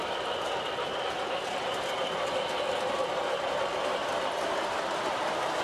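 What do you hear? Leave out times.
O gauge three-rail model passenger train running past: the metal wheels of the cars rolling steadily on the track.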